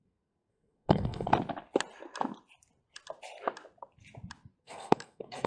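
Footsteps crunching through dry fallen leaves, starting about half a second in as an uneven run of crunches.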